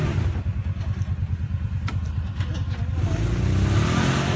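UTV engine pulling up a rough, steep trail: it eases off early on, then revs up again over the last second and a half. A few sharp clicks come in the middle.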